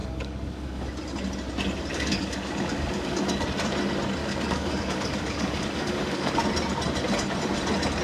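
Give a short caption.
Compact excavator's diesel engine running under hydraulic load, with the fast, steady clatter of a screening bucket shaking soil through its grid.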